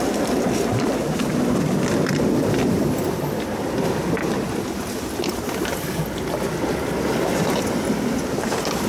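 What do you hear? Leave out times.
Sea waves washing against a rocky shore, an ebbing and swelling wash of water noise with scattered small clicks and splashes.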